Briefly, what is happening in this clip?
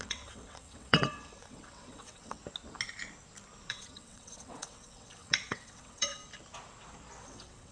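A metal spoon clinking against a dinner plate, a string of short, sharp ringing taps at irregular intervals, four of them loudest.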